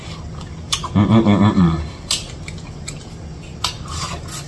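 Close-miked eating sounds: sharp wet mouth clicks and smacks, a short hummed "mmm" of enjoyment about a second in, and a bite into corn on the cob near the end.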